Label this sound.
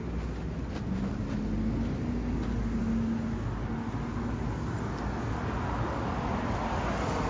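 traffic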